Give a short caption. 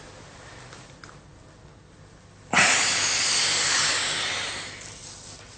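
A person breathing.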